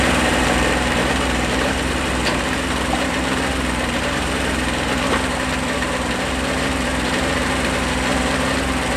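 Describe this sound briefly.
Kubota B7100 compact tractor's small three-cylinder diesel engine running just after starting.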